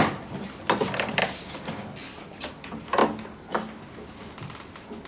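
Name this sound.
door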